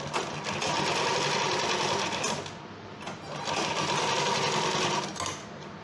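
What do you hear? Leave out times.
Sewing machine stitching through fabric layers in two runs.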